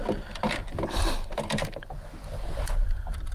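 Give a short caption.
Fishing gear being handled in a kayak: scattered knocks and clicks of a baitcasting rod and reel against the hull, over a steady low rumble.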